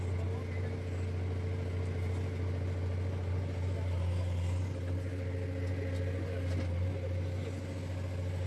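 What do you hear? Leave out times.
Diesel engines of a JCB 3DX backhoe loader and a Swaraj tractor running steadily at idle.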